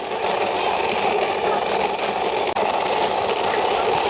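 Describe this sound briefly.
Plastic toy bus pushed by hand along a rough concrete ledge.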